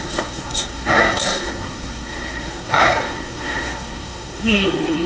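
A person's short breathy huffs and gasps, several in a row, then a strained, held grunt starting near the end, as if straining at a task.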